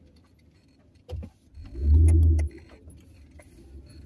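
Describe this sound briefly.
Car interior on the move.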